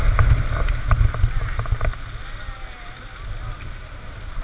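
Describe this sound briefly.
Wind buffeting a helmet-mounted camera's microphone over the rumble and rattle of a mountain bike rolling on a gravel track, with scattered clicks and knocks.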